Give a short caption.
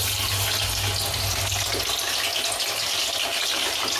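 Chicken pieces lightly frying in hot oil in a steel karahi: steady sizzling with a dense crackle.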